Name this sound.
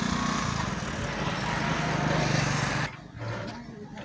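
engine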